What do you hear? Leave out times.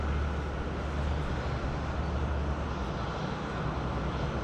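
Jet aircraft engines running loud and steady, a continuous rushing noise with no breaks.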